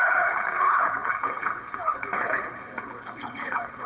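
Shouted voices on an outdoor tennis court fading away, then scattered faint calls and a few sharp knocks, the loudest about two seconds in.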